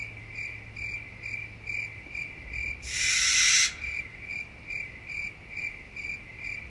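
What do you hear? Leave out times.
Night insect chorus.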